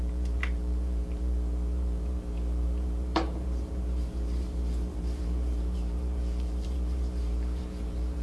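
Steady low electrical hum with evenly spaced overtones, with a few faint clicks and one sharper tap about three and a half seconds in.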